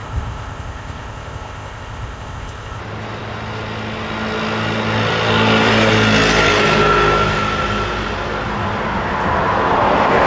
Chengguang Rd., Chenggong Township - Traffic, rain, Thunder
Traffic Sound, The sound of rain, Thunder
Zoom H2n MS+XY
Taitung County, Taiwan, 8 September 2014